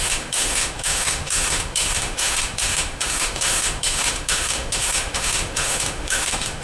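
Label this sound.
vegetable peeler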